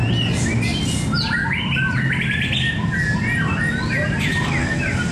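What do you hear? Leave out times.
Several caged white-rumped shamas (murai batu) singing against one another at once: dense, overlapping whistles, fast trills and harsh chattering calls, over a steady low hum.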